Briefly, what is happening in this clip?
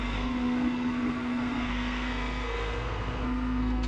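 Hyundai crawler excavator's diesel engine running at a steady working speed with a constant hum, under hydraulic load as it digs soil and swings to dump it into a tipper trolley; the level dips briefly a few times.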